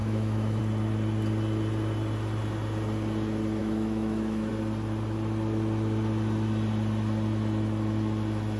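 Toro Z Master Professional 6000 zero-turn mower running steadily with its Turbo Force deck's blades engaged, cutting through tall grass and weeds: a loud, even engine and blade hum.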